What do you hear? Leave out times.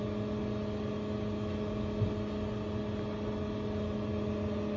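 Steady electric motor hum from the Prismaflex heparin syringe pump driving its pusher arm down to its lowest position, with two faint clicks.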